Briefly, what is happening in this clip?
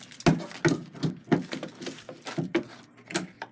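Wall tiling and wallboard being pulled and broken off a bathroom wall.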